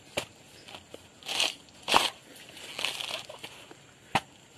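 Green coconut being husked on a metal spike: the fibrous husk crunches and tears as it is pried off, in a few rough bursts with a couple of sharp knocks.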